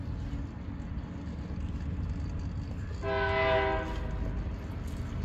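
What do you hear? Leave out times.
Electric RC rock crawler's 38-turn 560 brushed motor and transmission running at low speed as it climbs loose bricks with the diffs unlocked, a low steady rumble throughout.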